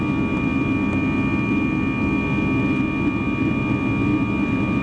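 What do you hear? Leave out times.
Cabin noise of an Airbus A320 in flight, heard from a seat by the wing: its CFM56-5B turbofan engines and the rush of air make a loud, steady noise, with a steady high whine over it.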